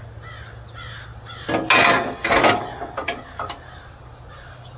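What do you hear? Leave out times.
A crow cawing.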